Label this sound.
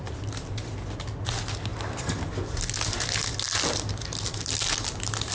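card pack wrapper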